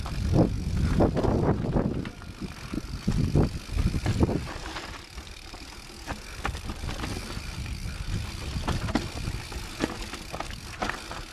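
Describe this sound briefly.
Rocky Mountain 790 MSL mountain bike descending a rocky dirt trail: tyres rumbling and crunching over loose stones and dirt, with several louder, rougher stretches over the rocks.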